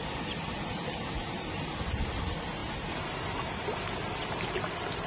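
Night insect chorus: crickets chirping steadily over a faint even hiss, with a few faint small ticks.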